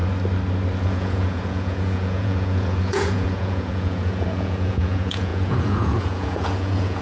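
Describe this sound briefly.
A person chewing a mouthful of food over a steady low hum.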